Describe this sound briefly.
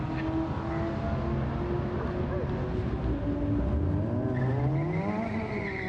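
Drag-racing cars, among them a Ford XR8 ute with its V8, launching from the line and accelerating down the quarter mile. The engine notes climb in pitch and drop back at each gear change.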